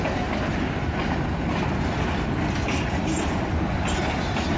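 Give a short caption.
Mixed manifest freight train of tank cars, hoppers and boxcars rolling slowly past, a steady low rumble of steel wheels on rail.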